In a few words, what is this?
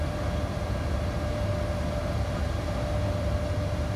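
locomotive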